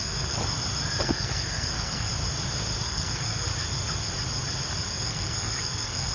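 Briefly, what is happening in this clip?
A steady, high-pitched insect chorus drones on without a break.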